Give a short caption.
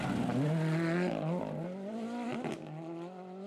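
Rally cars at full throttle on a gravel stage. A Ford Fiesta R5's turbocharged four-cylinder revs up and drops through gear changes as it passes, with gravel spraying.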